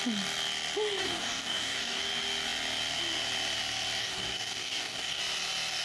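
Electric carving knife running steadily as it cuts through a foam mattress, a constant high motor whine. Two short voice sounds come in the first second or so.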